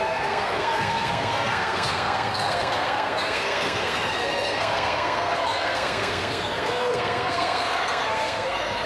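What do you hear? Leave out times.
Basketball game sound in a gymnasium: a basketball bouncing on the hardwood court under steady crowd voices.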